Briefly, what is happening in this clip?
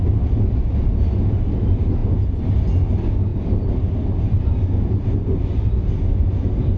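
81-760A/761A 'Oka' metro train running between stations, heard from inside the car: a loud, steady rumble of wheels on rail and running gear.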